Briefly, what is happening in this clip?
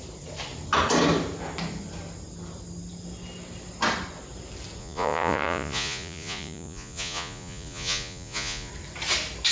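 Car bonnet being released and lifted by hand: a series of metallic clicks and knocks.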